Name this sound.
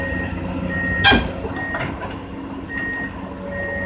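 excavator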